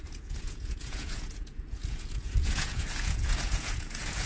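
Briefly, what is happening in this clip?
Clear plastic bag crinkling as a folded canvas bin is pushed into it.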